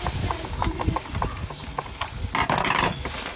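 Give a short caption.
A screwdriver and the steam iron's plastic parts clicking and tapping as the iron is put back together.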